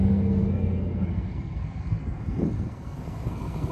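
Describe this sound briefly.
Several cars accelerating past one after another, their engines revving up through the gears with pitch rising and dropping at each shift.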